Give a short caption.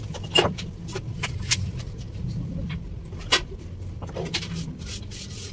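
Scattered light clicks and taps of items being handled while kitchen shelves are wiped down with a cloth, over a steady low hum.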